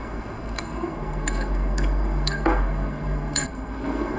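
Metal cutlery clinking and scraping against a small ceramic bowl while stirring, with several sharp, scattered clinks.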